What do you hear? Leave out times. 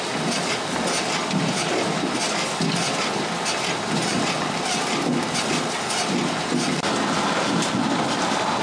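Garlic soil-cleaning line running, with a steady, dense clatter of garlic bulbs and soil clods tumbling through the machine.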